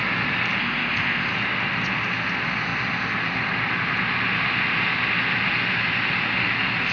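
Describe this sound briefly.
A vehicle engine running steadily.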